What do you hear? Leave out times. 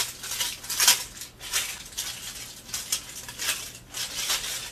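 Packaging crinkling and rustling as a small wallet is handled.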